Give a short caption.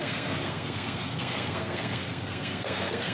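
Steel cultivator blades rattling along a chain-driven conveyor trough, a continuous metallic clatter over a steady machine hum.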